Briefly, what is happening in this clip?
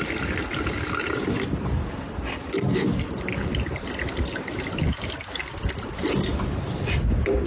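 Aviation fuel trickling and dripping into a clear fuel sampler cup pressed against a Cessna's sump drain valves.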